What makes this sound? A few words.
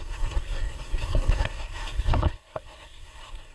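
scooter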